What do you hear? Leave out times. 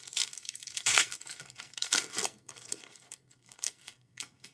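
A foil trading-card pack wrapper being torn and crinkled as the cards are pulled out.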